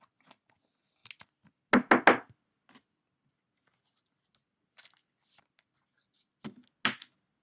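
Trading cards handled at a table: a card slid into a rigid plastic toploader, with light rustling and sharp plastic clacks and knocks as the holder and cards are tapped and set down, loudest as a quick cluster of three about one and a half seconds in and again near the end.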